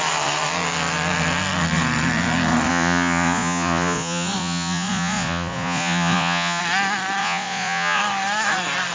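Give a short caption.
Several motocross bikes' engines running hard, the pitch repeatedly rising and falling as the riders rev, accelerate and ease off.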